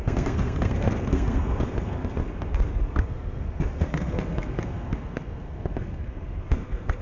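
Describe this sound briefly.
Aerial fireworks shells bursting in a rapid, near-continuous string of booms and crackles.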